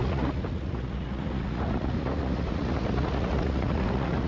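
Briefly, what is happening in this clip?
Paramotor engine and propeller running in flight, with heavy wind rush on the microphone.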